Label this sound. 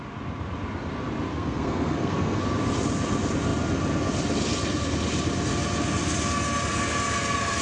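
freight train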